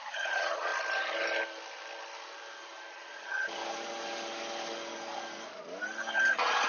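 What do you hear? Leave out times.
Gas-powered handheld leaf blower idling.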